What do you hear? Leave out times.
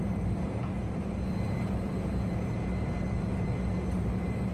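A hand-held power grinder running steadily with a constant hum and hiss as it cleans the head of a ship's main-engine exhaust valve.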